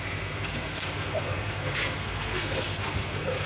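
Outdoor background ambience: a steady hiss with a low hum, broken by a few faint clicks or knocks and small faint calls.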